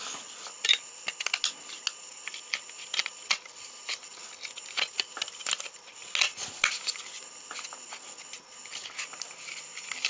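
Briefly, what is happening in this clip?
Irregular small clicks, taps and scrapes of a Nokia 1100 mobile phone's metal frame and plastic housing being handled and pressed together by hand during reassembly.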